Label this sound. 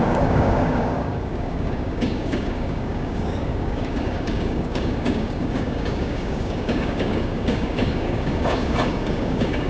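train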